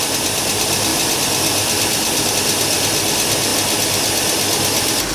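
2008 Kia Sportage's 2.7-litre V6 idling steadily with the air conditioning running on high, under a steady high hiss. Near the end the hiss thins and a low hum comes up.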